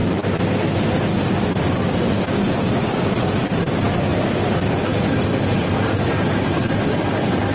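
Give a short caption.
Steady, even background noise of an underground metro station platform, with no distinct events.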